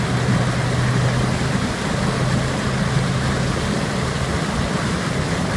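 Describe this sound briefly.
A small rock waterfall pouring into a pond.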